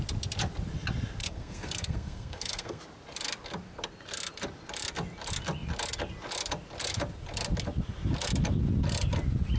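Ratchet wrench cranking the forcing screw of a C-frame ball joint press on a truck's front suspension, clicking in short strokes about twice a second.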